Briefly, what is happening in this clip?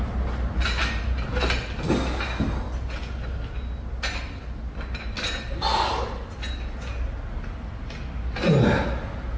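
Light clinks, knocks and creaks of dumbbells and an adjustable incline bench being handled during a set, over a steady low hum.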